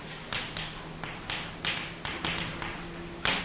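Chalk tapping and scratching on a chalkboard as words are written by hand: a string of short, irregular taps, about three a second.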